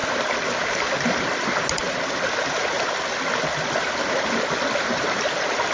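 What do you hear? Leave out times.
A forest stream running over rocks, a steady rushing of water.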